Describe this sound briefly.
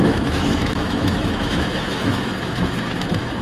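A car driving on a wet highway in the rain, heard from inside through a dash camera: steady tyre hiss on wet pavement and rain on the windshield, cutting in suddenly.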